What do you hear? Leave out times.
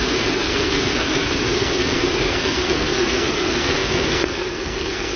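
Steady rain falling on leaves and a wet path.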